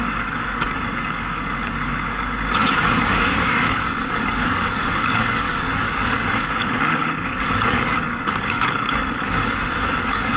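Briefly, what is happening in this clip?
Onboard sound of a Yokomo DRB electric 1/10 RC drift car running, heard from a camera mounted on its body: a steady drivetrain and motor hum mixed with tyre noise on asphalt. A few sharp knocks stand out.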